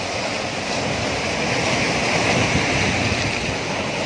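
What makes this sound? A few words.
ocean waves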